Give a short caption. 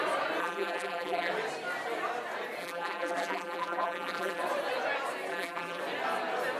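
Congregation chatting after a church service: many overlapping conversations at once, a steady hubbub of voices with no single speaker standing out.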